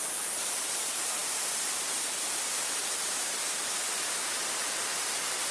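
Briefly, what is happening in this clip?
Small gas turbine engine in the back of a turbine-powered Honda Z, running steadily with a loud hissing roar, heard from inside the car while it drives.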